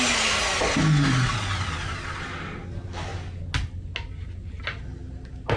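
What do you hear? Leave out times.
Corded angle grinder with a cutting disc, cutting through thick 8 AWG battery cable. It starts with a short burst and winds down with a falling whine.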